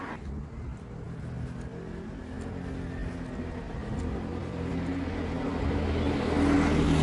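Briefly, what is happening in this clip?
A vehicle passing close.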